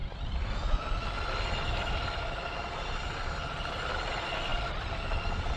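Toy remote-control car's small electric motor and gears giving a steady whine as it drives on asphalt, over a low rumble.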